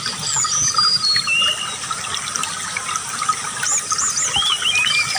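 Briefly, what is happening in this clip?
Water trickling and flowing steadily, with a brown-chested jungle flycatcher (sikatan rimba dada coklat) singing over it in scattered high chirps, short slurred notes and quick runs of repeated notes.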